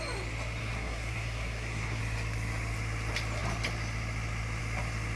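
JCB 3DX backhoe loader's diesel engine running steadily under hydraulic load as the backhoe boom swings a bucket of soil, with a few short knocks about halfway through.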